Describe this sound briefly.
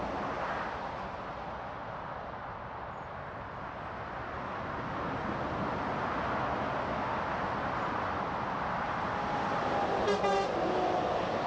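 Road traffic.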